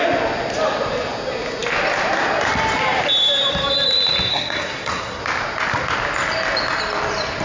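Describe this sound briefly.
Indoor volleyball play: players calling out to each other over the thud of ball contacts, echoing in a large gymnasium.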